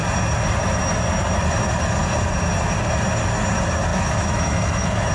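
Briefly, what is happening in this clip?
Gas turbines of a Boeing 929 Jetfoil running steadily at the quay: a constant high whine over a low rumble.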